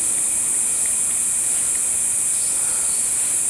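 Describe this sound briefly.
Tropical rainforest insects droning in one steady, high-pitched chorus.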